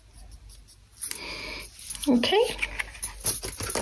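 Black Glint embossing powder shaken from its small pot onto a freshly stamped card tag, a faint brief hiss, followed by a short vocal hum and then light rustling and clicks of paper being lifted and handled.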